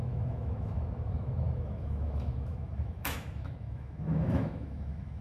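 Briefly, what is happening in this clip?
Gas grill being lit.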